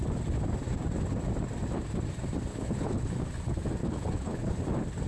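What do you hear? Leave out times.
Class 20 diesel locomotive running on the move, its engine noise mixed with the rumble of wheels on the rails, with a thin steady high-pitched whine over it.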